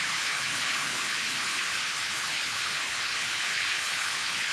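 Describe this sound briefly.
Heavy rainstorm: a downpour falling in a steady, dense hiss.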